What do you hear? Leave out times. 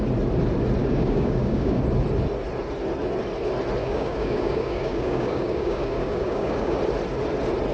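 Inside a running passenger train carriage: the steady rumble and rattle of the car rolling along the track.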